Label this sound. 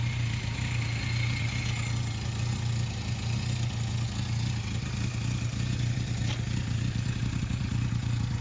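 motorcycle exhaust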